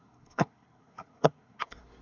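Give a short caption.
Irregular sharp clicks and taps of a wooden craft stick stirring slime against the sides of a plastic tub as activator is mixed in.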